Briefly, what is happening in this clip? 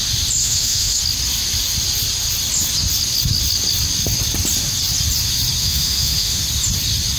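Autumn field insects chirping steadily in a high continuous trill.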